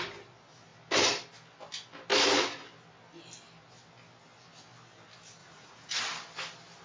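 Rustling handling noise from a deco mesh and ribbon wreath being picked up and carried: two loud rustles about a second apart, then two softer ones near the end.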